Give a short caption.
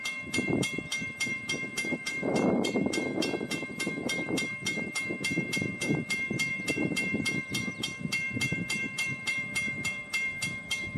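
Railroad crossing signal's WRRS mechanical bell ringing steadily in rapid, even strokes, warning of an approaching train. An uneven rushing noise swells and fades underneath it.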